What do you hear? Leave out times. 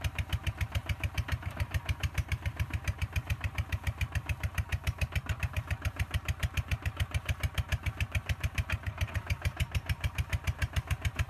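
Two-wheel walking tractor's single-cylinder diesel engine running steadily with a rapid, even beat of firing strokes. It is working under load, pulling a plow through wet rice-field mud.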